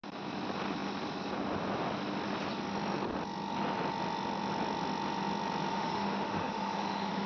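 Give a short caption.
Window air conditioner running with its compressor on while refrigerant is charged into it: a steady hum and rushing noise.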